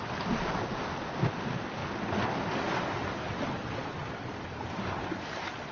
Russia, The White Sea - The White Sea, The Karelia shore
The White Sea, The Karelia shore. The recording was made during a trip to shore the White Sea.
Запись сделана во время путешествия по берегу Белого моря. Карельский берег.
Recorded on Zoom H4n
Republic of Karelia, Russia, 22 June 2012, 09:00